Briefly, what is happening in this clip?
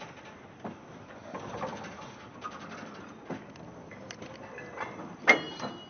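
Old four-wheeled tank wagons rolling slowly past during shunting, wheels clicking over the rail joints and running gear knocking.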